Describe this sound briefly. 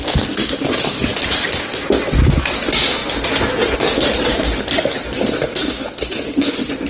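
Dogs' claws clicking and tapping irregularly on a hard floor as they move about, with a couple of soft thumps.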